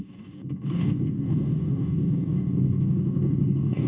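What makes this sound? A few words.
car engine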